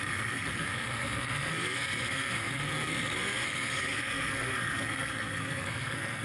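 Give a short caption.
Several two-stroke snowmobile engines running together at idle on a starting line.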